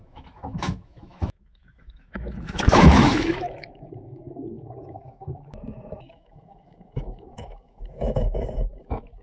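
A few knocks, then a loud splash about two and a half seconds in as the camera goes into the sea. After it comes muffled underwater bubbling and water rushing past the camera, surging louder near the end with a freediver's fin strokes.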